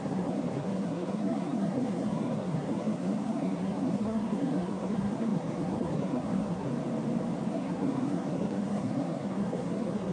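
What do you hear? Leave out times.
Steady background hum and hiss of a room, even throughout, with no Geiger clicks to be heard.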